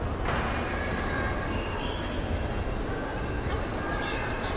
In der Einkaufspassage. Klänge von Menschen die auf dem Steinboden gehen. Vorbeigehen an verschiedenen Ladenlokalen. Der Hallraum der hochreflektiven Stein und Glass Architektur.
Inside the shopping gallery. people walking on the stone floor, passing by several open stores. the reverb of the high reflecting glass and steel roof.
Projekt - Stadtklang//: Hörorte - topographic field recordings and social ambiences
Essen, Germany, May 2011